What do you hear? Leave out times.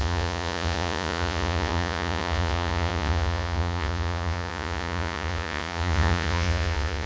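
Small sea waves breaking and washing up the sand in a steady surf wash, with wind buffeting the microphone in an uneven low rumble.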